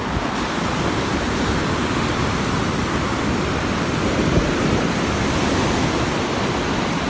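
Ocean surf breaking and washing onto the beach in a steady rush, with wind buffeting the microphone.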